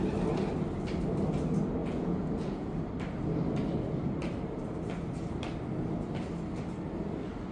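Class 345 Elizabeth line electric train approaching from a distance: a steady low rumble with scattered light clicks.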